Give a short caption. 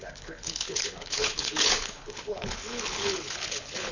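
Foil Panini Revolution trading-card packs being torn open and handled, giving repeated bursts of crinkling and tearing foil.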